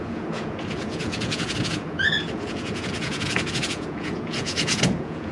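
Paintbrush dragging thick acrylic paint across the painting surface in bursts of scratchy strokes. A short high chirp about two seconds in.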